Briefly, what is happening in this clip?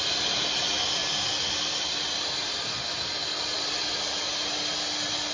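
Chencan M1325AG CNC router with its spindle running and its bit routing grooves in a wooden sheet: a steady rushing noise with a faint hum held throughout.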